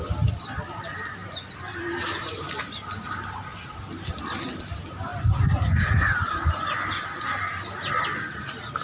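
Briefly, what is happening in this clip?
Birds calling over and over: thin high chirps mixed with runs of harsher, repeated calls.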